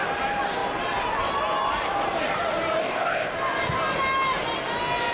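Basketball arena crowd: many voices talking and calling out at once over a steady din, with one low thump about three and a half seconds in.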